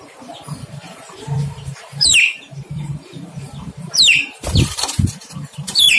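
Javan myna giving three short, shrill whistled calls that fall steeply in pitch, about two seconds apart. A couple of low thumps come about four and a half seconds in.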